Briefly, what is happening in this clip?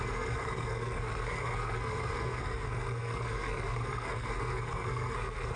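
Combine harvester running while harvesting corn: a steady mechanical hum from its corn head and engine.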